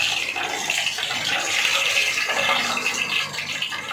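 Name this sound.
simmering gravy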